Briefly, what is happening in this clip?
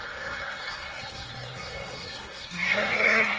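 Sheep bleating.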